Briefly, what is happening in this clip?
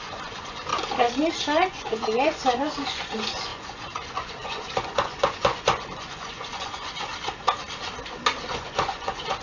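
Ingredients being stirred by hand in a plastic mixing bowl: steady scraping with irregular clicks and knocks of the utensil against the bowl.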